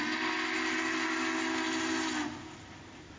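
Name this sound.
steam whistle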